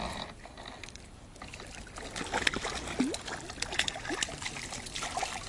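A hooked crucian carp splashing and thrashing at the water's surface as it is played in toward the bank. The sound is dense, irregular splashing and dribbling that gets busier about one and a half seconds in.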